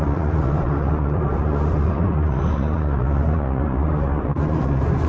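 Strong wind buffeting the microphone: a steady, uneven low rumble.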